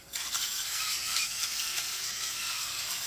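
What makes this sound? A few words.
spice grinder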